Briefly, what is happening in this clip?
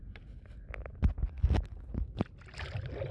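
Stand-up paddleboard paddle strokes in calm lake water: splashing and dripping.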